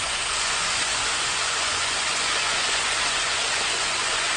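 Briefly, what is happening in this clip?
Corn tortilla pieces frying in hot oil in a wide pan.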